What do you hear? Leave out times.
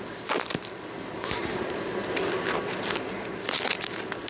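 Scattered sharp clicks and crackles at irregular times, with some faint rustling, over a low steady room hum.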